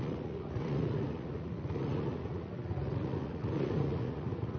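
Yamaha NMAX scooter's single-cylinder four-stroke engine idling steadily through its stock muffler, rewelded after being drilled out; the note is a little dry and crisp but not noisy. A slight leak puffs at the exhaust gasket, which the mechanic suspects.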